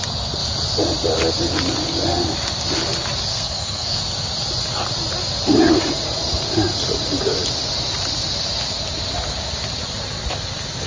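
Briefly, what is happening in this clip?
Insects chirring steadily in a high pitch, with faint crackling from a small wood campfire. A few short, muffled low sounds come and go.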